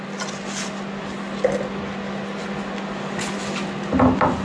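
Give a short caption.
Metal tools and parts being handled, clinking and knocking now and then.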